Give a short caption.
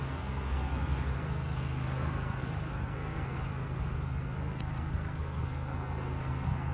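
Car engine idling: a steady low hum.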